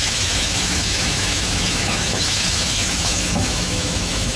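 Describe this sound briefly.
Salmon fillets sizzling as they pan-fry in oil, the sizzle swelling and easing.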